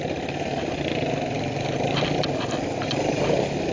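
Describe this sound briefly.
Suzuki DR350 single-cylinder four-stroke trail-bike engine running at low revs while riding up a rocky, overgrown trail, with frequent sharp cracks and scrapes of branches and brush against the bike.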